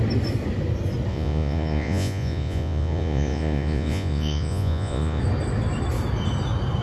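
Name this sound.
train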